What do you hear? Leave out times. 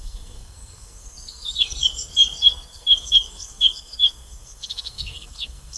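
Small woodland birds singing and calling, a busy mix of high chirps and trills.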